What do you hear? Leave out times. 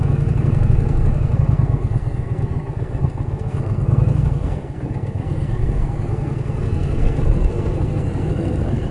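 Indian Challenger's V-twin engine running steadily as the motorcycle rides slowly over a narrow metal-grated footbridge and onto a grassy trail.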